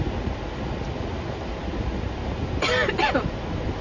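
Steady low road rumble inside a moving car's cabin, with two quick coughs or throat-clearings by a person about three seconds in.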